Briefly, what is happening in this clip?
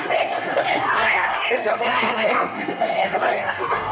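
A group of people talking and calling out over one another: steady, overlapping chatter with no single clear speaker.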